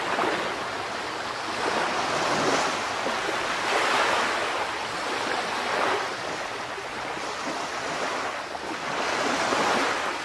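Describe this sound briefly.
Water washing and splashing with wind on the microphone, rising and falling in irregular surges.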